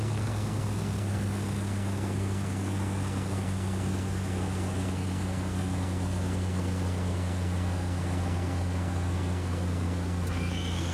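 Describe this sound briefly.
Cessna L-19/O-1 Bird Dog's six-cylinder Continental O-470 engine and propeller droning steadily, heard from inside the cockpit on the landing approach.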